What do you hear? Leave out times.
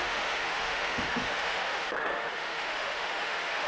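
Hands packing and ramming moulding sand into a small moulding box.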